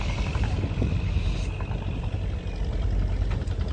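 Fishing boats' diesel engines running with a steady, loud low rumble.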